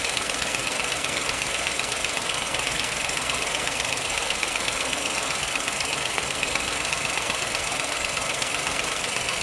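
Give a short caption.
1955 Pontiac Chieftain's V8 running steadily at idle with its valve covers off, the rocker arms working in the open, on fresh 10W-40 oil with Marvel Mystery Oil added to test whether it runs quieter.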